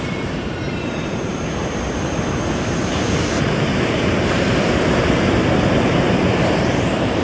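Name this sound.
noise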